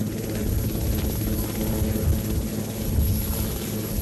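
Marine One, a Sikorsky VH-3D Sea King helicopter, running on the ground with its rotors turning: a steady drone of rotor and turbine engines with a low, fluttering beat.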